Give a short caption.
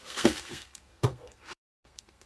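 Tissue paper crinkling and rustling as it is laid over the contents of a cardboard box, with a few light knocks as items are handled and set down.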